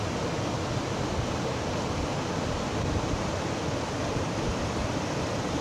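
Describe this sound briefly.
Creek water rushing steadily over rocks, the stream running high with rainwater.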